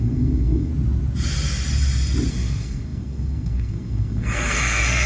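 A woman taking slow, deep breaths: quieter breaths in, and two long, airy breaths out through the mouth, one about a second in and another near the end. A low steady hum runs underneath.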